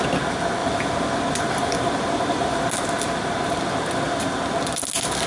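Crisp butter murukku being handled: a few faint clicks and a short burst of crackling about four and a half seconds in as the pieces rub and crunch against each other in the hand, over a faint steady hiss.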